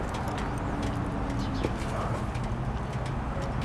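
The V-twin of a 2011 Harley-Davidson Dyna Super Glide Custom idling steadily through Vance & Hines Short Shots exhaust.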